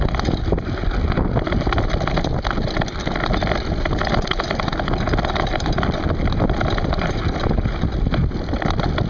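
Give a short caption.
Mountain bike riding over a rocky, gravelly trail: a steady rumble and rattle of tyres and bike over stones, with wind on the microphone.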